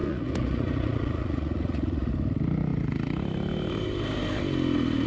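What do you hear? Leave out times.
Dirt bike engine running on the trail, its revs rising and falling with the throttle.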